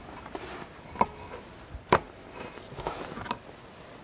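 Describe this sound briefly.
Close handling sounds.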